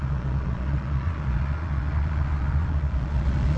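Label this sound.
blower fan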